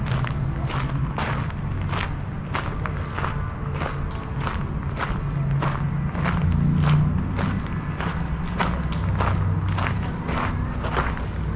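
Footsteps of a person walking at a steady pace on an outdoor path, about two steps a second, over a steady low rumble.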